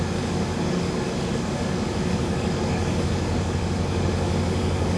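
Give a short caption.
Towboat's diesel engines running steadily while it waits in the lock chamber: a continuous low hum with a few steady tones above it.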